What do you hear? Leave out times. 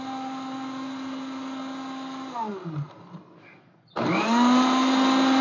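Small electric mixer-grinder motor grinding bitter gourd into a purée for juice. It runs steadily.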